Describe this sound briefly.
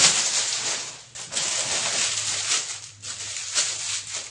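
Plastic packaging crinkling and rustling with irregular crackles as a new pan and its cardboard insert are unwrapped by hand.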